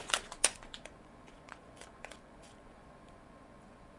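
Clear plastic drill bags on a strip crinkling and clicking a few times in the first second as they are handled, then only a few faint ticks against a quiet room.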